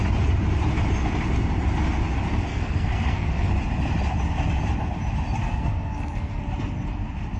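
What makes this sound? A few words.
freight train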